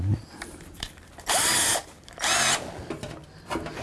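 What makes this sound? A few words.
power drill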